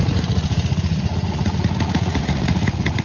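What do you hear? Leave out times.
Several vintage motorcycle engines running together, idling and pulling away as the bikes ride off one after another.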